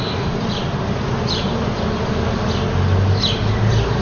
Bd Pierpont Morgan, Aix-les-Bains, France - L'olivier
Abeilles butinant sur un olivier, merles .....